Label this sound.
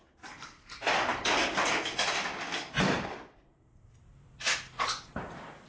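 shotgun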